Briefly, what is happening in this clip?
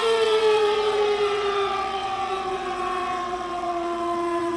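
3D-printed miniature Federal Signal SD10 dual-tone (12/9 port) siren, its motor run from a regulated 5 volts, sounding a steady two-tone chord.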